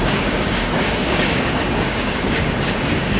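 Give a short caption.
Bogie fuel tank wagons of a long freight train rolling slowly past, their wheels clacking over rail joints in a steady, uneven run of clicks over a continuous rumble.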